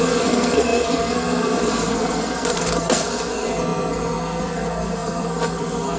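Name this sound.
skid steer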